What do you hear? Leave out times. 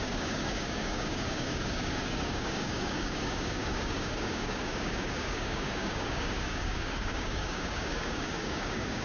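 Steady rushing of a waterfall, an even wash of noise, with low gusts of wind buffeting the microphone.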